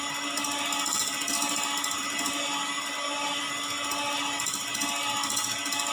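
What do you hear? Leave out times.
Electric hand mixer whipping egg whites in a stainless steel bowl: the motor runs steadily, with occasional clicks of the beaters against the bowl.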